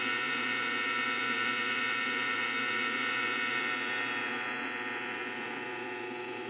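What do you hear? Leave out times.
AC TIG welding arc at 200 amps on a thick block of aluminum.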